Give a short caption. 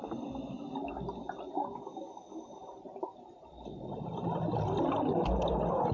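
Underwater scuba breathing.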